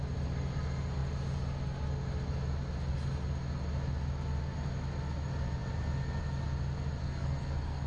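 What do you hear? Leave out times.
Vossloh G 1206 diesel-hydraulic locomotive running under power, heard from inside its cab.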